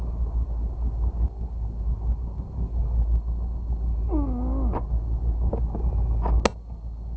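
Steady low rumble of a fishing boat under way. About halfway through there is a short pitched call that falls and then holds for about half a second. It is followed by a few sharp knocks, the last one the sharpest, and the rumble drops a little after it.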